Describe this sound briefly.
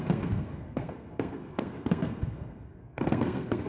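Aerial firework shells bursting in quick succession, each sharp bang trailing off into a rumble.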